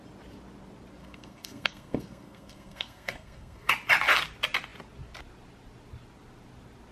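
Paper wrapper of a butter log crinkling as it is pulled open, loudest for about a second near the middle, after a few light taps.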